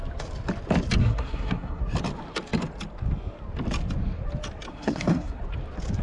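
Wind buffeting the microphone, with irregular knocks and clicks of gear against a fishing kayak.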